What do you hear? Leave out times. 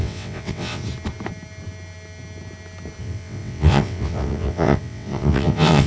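Irregular knocks, rubs and clicks of handling noise from a camera being carried and swung around, over a steady electrical hum.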